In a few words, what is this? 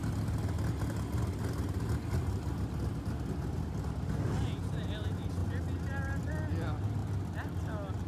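race car engine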